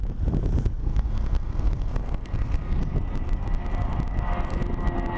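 Boeing 757-200 jet engines at takeoff power as the airliner lifts off and climbs out: a loud, deep rumble with crackle. From about halfway through, a steady whine of engine tones comes through over the rumble.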